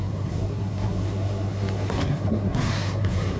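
Steady low electrical-sounding hum of room noise, with a few light knocks from handling about halfway through and a short rustle a little later.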